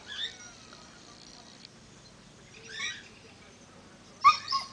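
Dog whining at a gate in short high-pitched whimpers: once about half a second in, again around three seconds, then a louder run of whimpers near the end. It is whining to be let back into the yard.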